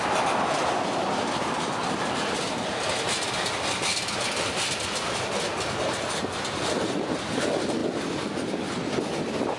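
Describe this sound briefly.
Freight train of tank cars and boxcars rolling past close by: a steady, loud rumble of steel wheels on rail, with repeated clacks as the wheels cross the rail joints.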